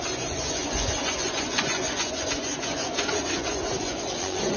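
Green abrasive scrub pad rubbing back and forth over a bare steel car fender, scouring metal-etch solution into the surface and its pits. Steady scratchy scrubbing made of repeated strokes.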